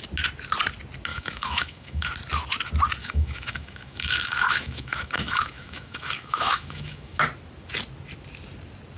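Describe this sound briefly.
Slime being handled, squished and stretched by hand: clusters of sticky, wet crackles and sharp clicks.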